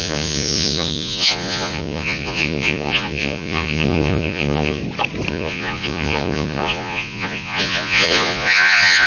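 Spinning reel casting and retrieving a lure: a whoosh at the start with a falling whine as line pays out, a sharp click about one and a half seconds in, then the reel cranking with fast ticking that grows louder and busier over the last few seconds.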